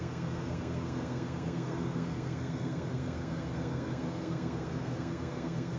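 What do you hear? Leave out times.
Cabin drone of an ATR 72-600's twin Pratt & Whitney PW127-series turboprops running on the ground, a steady hum with several low propeller tones.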